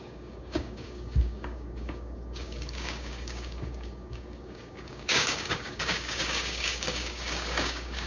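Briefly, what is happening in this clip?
A few light clicks.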